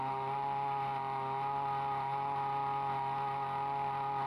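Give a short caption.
Makita MEM2300U brush cutter's small two-stroke engine running steadily at high revs.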